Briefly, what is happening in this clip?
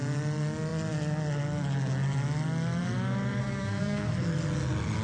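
Several junk race cars' engines running hard together on a dirt oval. Their overlapping pitches keep rising and falling as the drivers accelerate and lift.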